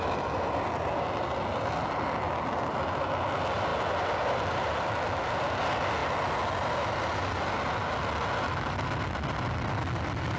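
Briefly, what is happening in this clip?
A Panavia Tornado's twin RB199 afterburning turbofans running at full power with afterburners lit as the jet accelerates on its takeoff roll.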